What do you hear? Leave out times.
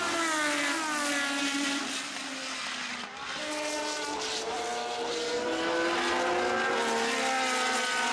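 Historic 1970s Formula One cars at race speed, including the six-wheeled Tyrrell P34 with its Cosworth DFV V8, engines revving past.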